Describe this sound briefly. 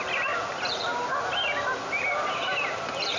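A flock of geese honking, many calls overlapping in a steady chorus.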